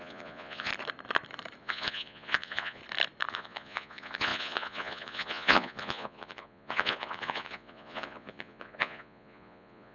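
Foil baseball card pack wrapper crinkling and tearing as it is pulled open by hand, in quick irregular crackles that stop about a second before the end.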